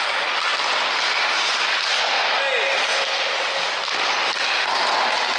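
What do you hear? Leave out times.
Ice hockey practice on the rink: a steady scraping wash of skate blades on the ice, broken by many sharp cracks of sticks and pucks, with indistinct voices underneath.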